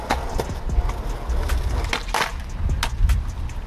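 Skateboard rolling on concrete, its wheels giving a steady low rumble, with a few sharp clacks of the board, the loudest two close together about two seconds in.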